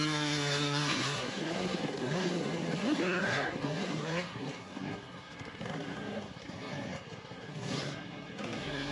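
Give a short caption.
Dirt bike engines idling and revving, the pitch rising and falling over and over with throttle blips.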